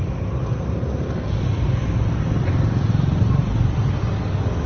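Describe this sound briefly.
Steady low rumble of street background noise.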